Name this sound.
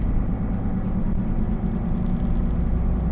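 bus engine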